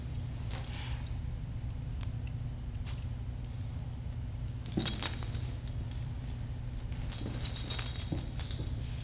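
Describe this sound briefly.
Two small dogs scuffling over a fleece blanket.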